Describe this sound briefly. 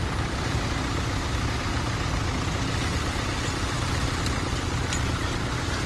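Ferguson TE20 tractor's four-cylinder engine running steadily as it pulls a mounted plough.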